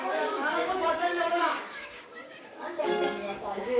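Several performers' voices talking and calling out over one another, picked up through stage microphones, with a short lull about halfway through.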